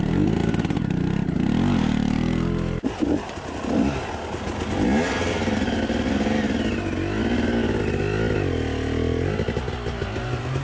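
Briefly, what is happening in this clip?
Off-road enduro motorcycle engine revving up and down again and again as the bike is worked slowly over obstacles, the pitch rising and falling with each burst of throttle.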